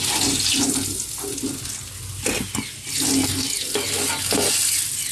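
Potato pieces sizzling in hot oil in a metal wok, with a perforated metal slotted spoon scraping and knocking against the wok as it lifts them out.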